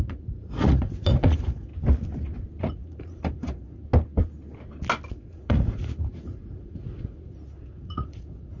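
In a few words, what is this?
frying oil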